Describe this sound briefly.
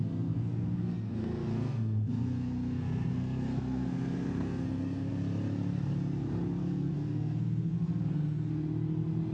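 Car engines revving up and easing off again and again as two derby cars manoeuvre and ram each other, with a few sharp knocks along the way.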